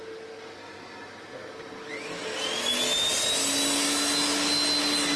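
Bosch sliding mitre saw spinning up about two seconds in with a rising whine, then cutting through 100 mm PVC pipe. It is loud and steady through the cut and begins to wind down at the end. A steady low hum runs underneath.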